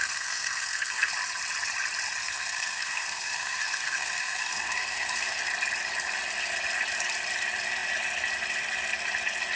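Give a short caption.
La Pavoni Professional lever espresso machine pulling a shot.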